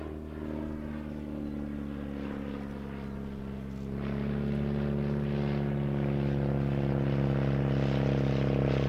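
VL Viima II biplane's Siemens-Halske Sh 14 seven-cylinder radial engine and propeller running at steady pitch in flight. The sound grows louder as the plane comes closer, stepping up sharply about four seconds in.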